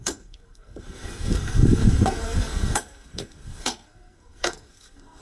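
Heavy hand-forged Big Bear knife chopping into a block of firewood: about six sharp blade strikes on the wood, spaced unevenly, most of them coming close together in the second half. Between about a half and two and a half seconds in there is a stretch of low rumbling noise.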